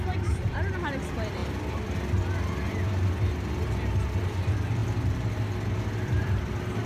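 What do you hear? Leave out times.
Steady low rumble of a running engine with a constant hum, under faint voices of people nearby.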